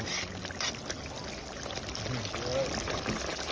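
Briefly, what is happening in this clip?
A pot of fish and vegetables boiling hard, bubbling steadily.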